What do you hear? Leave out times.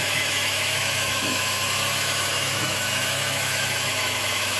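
Bifinett electric hand mixer switching on and running at a steady speed, its beaters whisking cake batter in a glass bowl, mixing in the baking powder.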